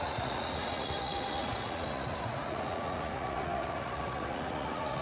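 Basketball bouncing on a gym court during a game, with players' and spectators' voices under it.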